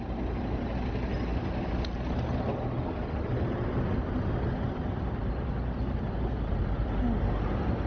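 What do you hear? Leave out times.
Bus engine idling close by: a steady low rumble.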